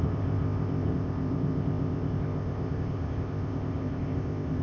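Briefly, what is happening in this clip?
Steady, even drone of an airliner's engines and airflow heard inside the passenger cabin during the climb after takeoff, with a constant low hum.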